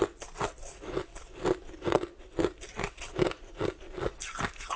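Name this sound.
ice chewing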